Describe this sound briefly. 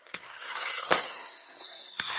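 Fireworks display.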